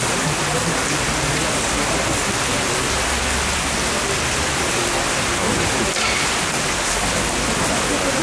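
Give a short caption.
Steady hiss of rain falling, with a few sharp snaps from the kyudo archers' shooting.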